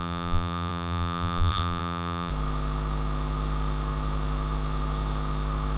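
Steady low electrical mains hum in the recording, with a single short click about one and a half seconds in.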